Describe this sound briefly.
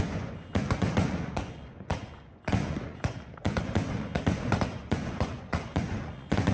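A 66-shot 'Rooster Rules' consumer firework cake firing its shots in quick succession.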